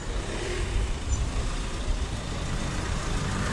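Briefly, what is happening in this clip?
Street traffic: a motor vehicle's engine running with a steady low rumble.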